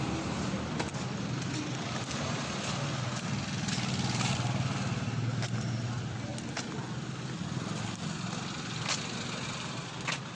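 A small motorcycle engine idling steadily, fading in the last few seconds, over street traffic noise with a few sharp clicks.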